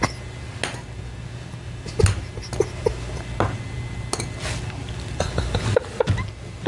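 Stifled laughter from two people: a few short giggles between scattered light clicks and knocks, over a low steady hum.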